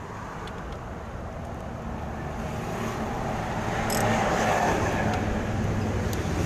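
Toyota Avanza's fuel-injected petrol engine running in the open engine bay, slowly getting louder. The mechanic says it sometimes runs rough and sounds like a diesel, and he suspects an ignition coil is dead.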